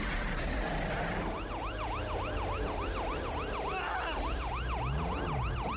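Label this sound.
siren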